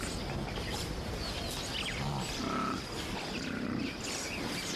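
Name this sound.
buffalo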